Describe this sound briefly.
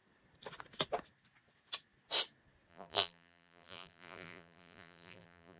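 Glossy photocards sliding against one another as a stack is flipped through by hand: a few short, faint swishes.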